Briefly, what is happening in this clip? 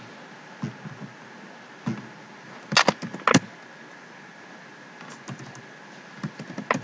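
Sharp clicks of a computer mouse and keyboard.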